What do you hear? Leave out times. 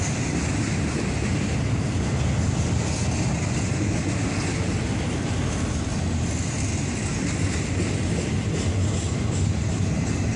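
Florida East Coast Railway intermodal freight train rolling past at close range: steady, deep rumble of double-stack container cars and trailer flatcars on the rails.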